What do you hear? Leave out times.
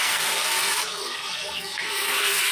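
Ginger-garlic paste sizzling in hot oil with cumin seeds and whole spices, a steady hiss of frying.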